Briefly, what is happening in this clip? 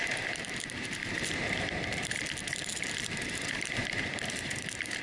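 Steady rushing hiss of sliding downhill over fresh snow at speed, full of small crackles, with wind rushing over the microphone.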